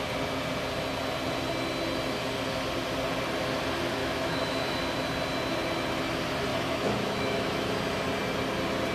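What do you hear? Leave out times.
Star SA-12/16 CNC Swiss-type lathe running with its spindles turning at 500 RPM: a steady mechanical hum with a few steady whining tones.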